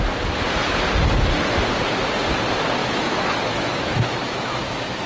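Strong wind blowing across the camcorder microphone over the wash of a choppy sea: a steady hiss with a few low thumps from gusts hitting the microphone.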